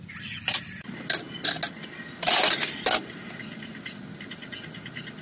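Sharp knocks and metallic clinks of food preparation, a cleaver on a wooden chopping block and metal spoons, loudest around the middle. After that comes faint, quick scraping as a spoon hollows out chunks of green gourd.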